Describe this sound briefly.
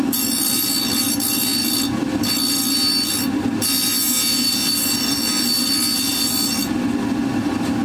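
Bench grinder running with a steady hum while a steel blade blank is held against its spinning wheel, giving a high grinding whine.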